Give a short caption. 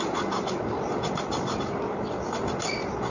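Pointed gourd (potol) skin being scraped off against the iron blade of a boti, in quick runs of short, rasping scrapes.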